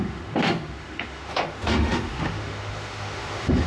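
About six sharp metal clanks and knocks from work on a combine harvester's threshing drum, the loudest at the very start and another near the end, over a steady low hum.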